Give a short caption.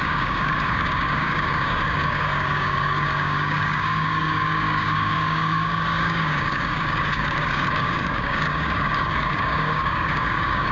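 Dirt-track pro truck's engine running hard, heard from inside the cab, at a fairly steady pitch that rises and dips a little, with a constant high whine above it.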